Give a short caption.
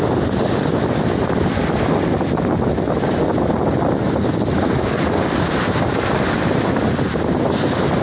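Sea waves breaking and foam washing up the shore, with wind buffeting the microphone; a steady, dense rush with no clear pauses between waves.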